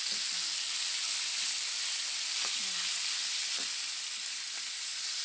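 Chicken pieces sizzling as they are sautéed and stirred with a spatula in a hot wok, a steady frying hiss.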